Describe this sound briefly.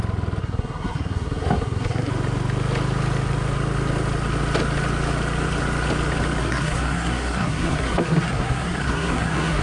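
Small motor scooter engine running at low riding speed, its hum rising and falling in pitch as the throttle changes, with occasional short clicks and knocks.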